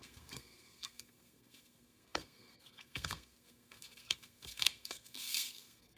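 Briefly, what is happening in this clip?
Light handling noise: scattered soft knocks and clicks as leaded stained-glass panels are lifted and set down against wooden jig strips.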